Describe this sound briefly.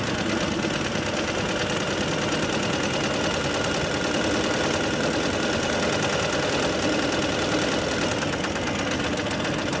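Motorcycle engines running steadily at low speed, mainly the near, onboard Ural sidecar rig's flat-twin, with the engines of the bikes ahead alongside.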